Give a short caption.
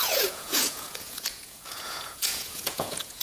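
Painter's tape being pulled off the roll and wrapped around a trolling motor shaft.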